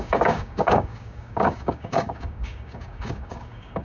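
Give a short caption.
Freshly cut tongue-and-groove wooden boards being test-fitted by hand: irregular wooden knocks and short scrapes as the tongue is pushed and slid into the groove.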